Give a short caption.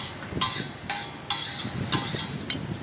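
Metal spatula scraping an empty round metal griddle clean.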